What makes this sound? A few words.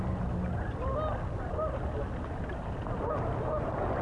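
goose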